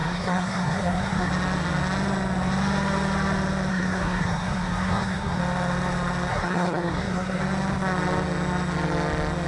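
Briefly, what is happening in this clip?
Electric motors and propellers of a multicopter, heard up close from a camera on its own frame, running steadily as a hum with a whine whose pitch drifts up and down with the throttle.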